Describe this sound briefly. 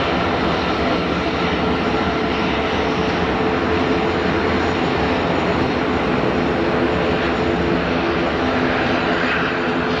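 Airbus A321neo airliner taxiing, its twin turbofan engines at low taxi power: a steady rumble and rush of noise with several held humming tones.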